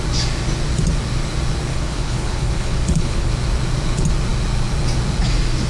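Several scattered computer mouse clicks, spaced a second or more apart, over a steady low electrical hum.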